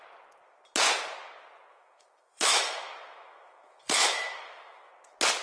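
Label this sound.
pistol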